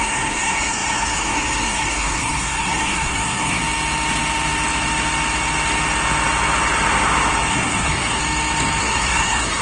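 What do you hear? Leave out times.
Flatbed tow truck's engine running while its winch pulls a car up the tilted bed: a steady low hum with a high, even whine on top.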